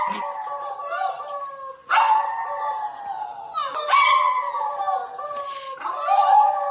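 Small dog howling along with a squawking rubber chicken toy that it presses with its nose: four long cries about two seconds apart, each starting sharply and sliding down in pitch.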